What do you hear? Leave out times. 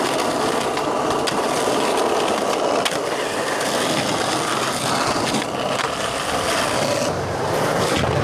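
Skateboard rolling, a steady noise of the wheels on the ground with sharp clacks of the board striking down now and then.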